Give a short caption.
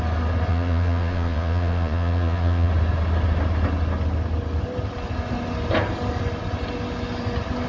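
Excavator's diesel engine running steadily, its pitch shifting a little as it works. Several brief sharp noises cut through it.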